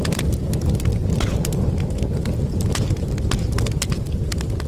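Wood fire burning: a steady low rumble of flames with scattered sharp crackles and pops, the loudest pop about a second in.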